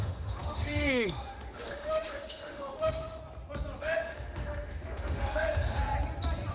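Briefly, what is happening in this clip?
Basketball game sounds in a large gym: a basketball bouncing on the hardwood court among indistinct voices of players and spectators.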